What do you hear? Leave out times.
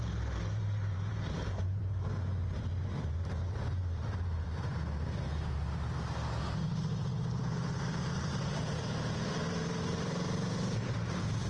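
Dirt-track stock car's engine running as it laps the oval, its pitch rising and falling through the throttle on the straights and corners.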